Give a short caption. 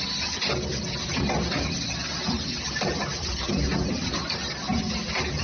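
Gasket-to-lid assembly machine running.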